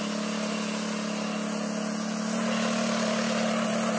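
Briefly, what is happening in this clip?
Small petrol engine of a single-wheel mini weeder running under load while its rotary tines churn through soil.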